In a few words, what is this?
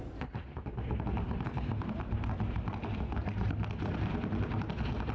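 horse hooves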